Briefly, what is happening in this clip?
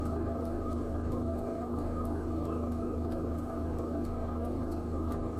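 Inside a stationary truck's cab, the diesel engine idling steadily: a low hum with several steady tones.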